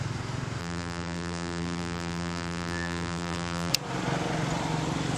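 A steady low engine hum, with one sharp click about four seconds in.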